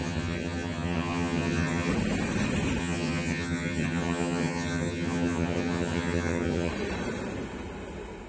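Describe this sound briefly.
LHB passenger coaches of an express train rolling past at speed, their wheels on the rails making a loud, steady rushing noise.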